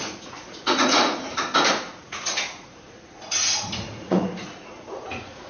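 Stainless-steel cookware being handled: about half a dozen clanks and clatters as steel pans and a ladle are picked up, knocked together and set down, most of them in the first four and a half seconds.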